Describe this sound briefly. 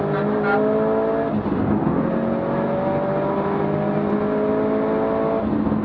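Subaru Impreza race car's flat-four boxer engine heard from inside the cabin, pulling hard under full throttle.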